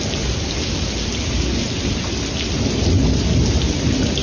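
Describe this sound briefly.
Steady rain falling, with thunder rumbling in slow low rolls.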